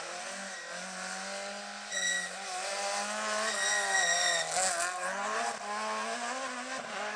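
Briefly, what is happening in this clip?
Rally car engines revving hard and dropping back in pitch through gear changes, with tyre noise on the loose surface, growing and fading as the cars come through the bend.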